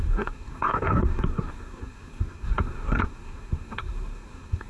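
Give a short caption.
Underwater knocks and scraping against a crab trap, heard through the camera's waterproof housing.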